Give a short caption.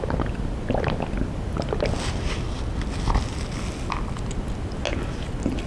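Close-miked eating sounds: chewing and wet mouth clicks on soft cream tiramisu, with a wooden spoon scraping and tapping in a plastic cup.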